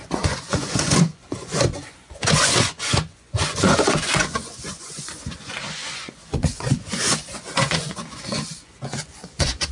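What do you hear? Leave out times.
Cardboard boxes being handled and opened: flaps pulled back, cardboard scraping and rubbing.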